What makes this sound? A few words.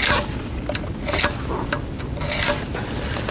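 ice auger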